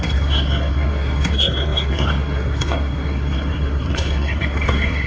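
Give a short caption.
Turbo Systems hinged steel-belt chip conveyor running: a steady low hum from the gear motor, with scattered clicks and brief high squeaks from the belt.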